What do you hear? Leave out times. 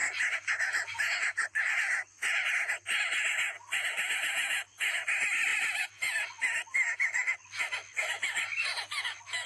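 Coucal nestlings giving harsh, raspy begging calls, loud and almost continuous, broken by brief pauses.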